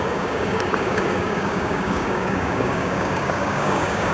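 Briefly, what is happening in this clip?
Electric commuter train running at the platform.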